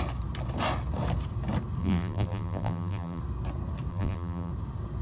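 Wooden chopsticks knocking against a stainless steel pot while stirring dried rice vermicelli sheets in boiling water. Two sharp clacks come about half a second and half a second in, then lighter taps, over a steady low rumble.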